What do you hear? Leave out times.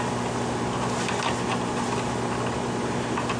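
Light, irregular clicks and taps from wires and connector leads being handled and joined, over a steady low hum.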